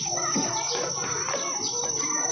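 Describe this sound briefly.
Birds chirping in quick short falling calls over faint chatter of people, with a few sharp clicks and a steady high-pitched hum.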